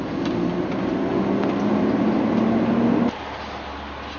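Hino truck's diesel engine heard inside the cab as the truck pulls away, rising slightly in pitch. About three seconds in it cuts off abruptly to a quieter, steady engine idle.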